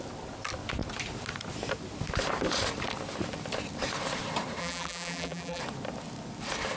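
Handling noise of a handheld camera being moved close to the floor: a few sharp clicks and knocks about half a second in, then a spell of crackling rustle around two to three seconds in, settling into a low rustle.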